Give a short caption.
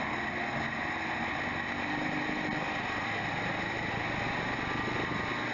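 Onboard sound of an SK modified race car's V8 engine under race power, its pitch rising and falling in cycles as the car runs laps. Other modifieds close by in the pack add their engines, and a steady high whine runs under it all.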